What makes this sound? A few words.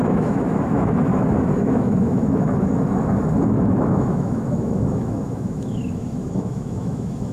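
thunder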